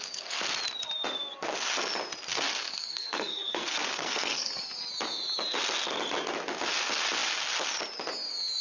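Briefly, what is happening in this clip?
Fireworks display: aerial shells bursting in quick succession.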